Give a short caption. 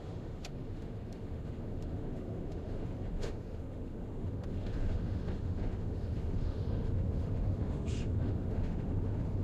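Car interior: a quiet, steady engine idle while the car is stopped.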